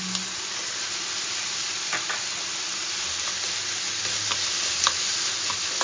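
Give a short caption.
Diced vegetables sizzling in oil in a non-stick wok while a spatula stirs and scrapes them, with scattered light taps of the spatula against the pan.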